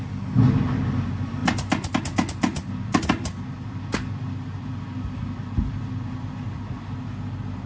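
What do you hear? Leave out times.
Pneumatic upholstery staple gun firing in quick bursts of sharp shots with pauses between, tacking fabric onto a seat frame, over a steady low machine hum.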